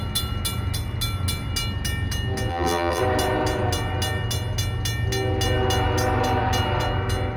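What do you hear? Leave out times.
A freight train's air horn sounds repeated long chord blasts for the crossing over the steady low rumble of the approaching train.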